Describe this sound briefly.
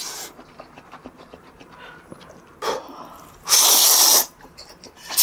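A person slurping instant ramyeon noodles in spicy broth in repeated short slurps, about six in all.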